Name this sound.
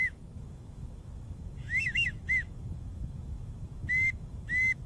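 duck call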